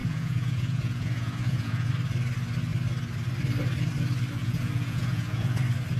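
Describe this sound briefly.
A machine running with a steady low hum, with a few faint light clicks over it.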